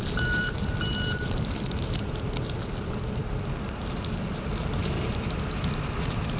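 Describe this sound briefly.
CASE wheel loader's diesel engine running as it pushes snow.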